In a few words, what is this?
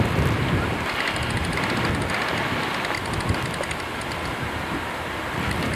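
wind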